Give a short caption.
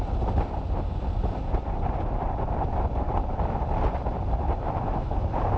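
Heavy wind noise buffeting the camera microphone on a Honda CBF600 motorcycle under way, a steady rush with a low rumble beneath it.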